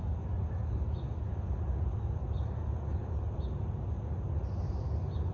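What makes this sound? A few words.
bird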